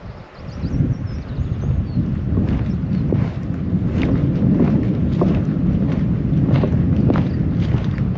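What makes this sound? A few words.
wind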